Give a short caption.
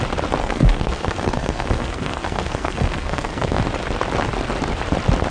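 Steady rain falling on open lake water.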